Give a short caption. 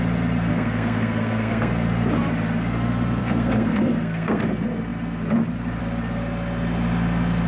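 Mustang skid-steer loader's engine running steadily, its note shifting a few times as the machine drives and raises its loader arms.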